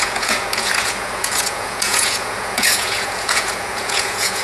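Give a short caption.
Two steel spatulas working Cheetos into pink ice cream base on a frozen steel cold plate.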